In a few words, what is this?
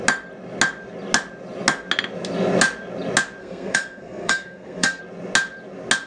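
hammer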